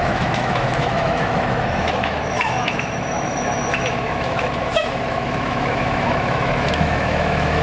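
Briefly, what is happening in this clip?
Fire engine running close by, with a short hiss of its air brakes late on. Voices sound in the background.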